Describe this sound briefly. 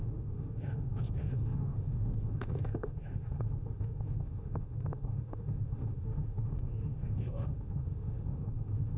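Wind buffeting the microphone of a camera on a mountain bike moving at speed, a steady low rumble, with the bike's clicks and rattles over a rough gravel and dirt trail.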